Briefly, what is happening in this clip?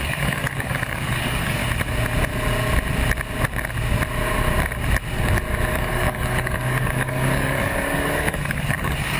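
SCCA Spec Racer Ford's four-cylinder race engine running hard on track, heard from the onboard camera. The engine note climbs repeatedly and drops back as the car accelerates, changes gear and slows for corners.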